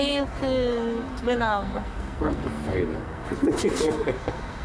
ESAD, Caldas da Rainha, Portugal - Students conversation
Recorded with a Zoom H4. In this clip you can hear the sounds of students talking at ESAD (Escola Superior de Artes e Design), at Caldas da Rainha. This school is surrounded by a lot of trees and nature. The recording took place at a balcony, in the afternoon of a cloudy day.